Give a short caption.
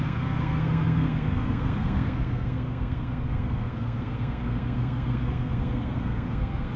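Diesel engines of John Deere tractors and a self-propelled forage harvester running under load in a steady drone, the engine tones shifting slightly in pitch.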